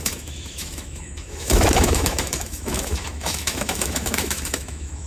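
Pigeon's wings clattering as it is let go and takes off: a loud burst of rapid wing beats about two seconds in, then fainter flapping.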